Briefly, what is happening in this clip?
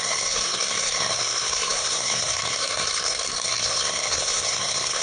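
Film projector running steadily, its motor and film-advance mechanism making a constant mechanical whirr and clatter.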